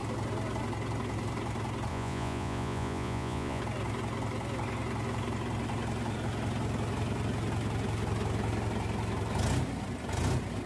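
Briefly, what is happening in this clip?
A 2016 Mahindra 415 DI tractor's four-cylinder diesel engine running steadily just after being started.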